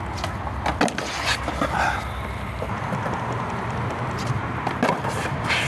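Skateboard wheels rolling on concrete with a steady low rumble, broken by two loud, sharp clacks of the board, about half a second in and near the end, and a few lighter knocks in between, from a skater trying fakie 360 flips.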